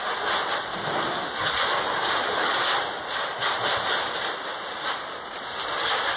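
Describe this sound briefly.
Steam and volcanic gas rushing out of cracks in the ground at a Kilauea eruptive fissure: a steady, loud hiss with irregular crackles through it.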